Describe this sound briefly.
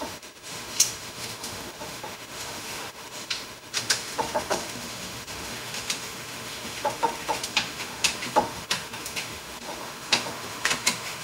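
Screwdriver turning the screw of a metal cable clamp connector: irregular light clicks and scrapes of metal on metal, coming in small clusters.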